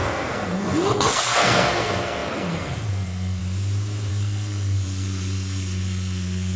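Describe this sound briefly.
Lamborghini Aventador SV's V12 running through an Armytrix titanium valvetronic exhaust.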